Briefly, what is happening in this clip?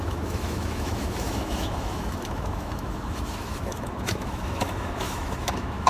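Steady low rumble inside a parked car's cabin.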